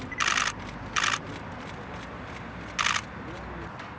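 Camera shutters firing in three short rapid bursts, about half a second, a second and three seconds in, over a steady low background hum.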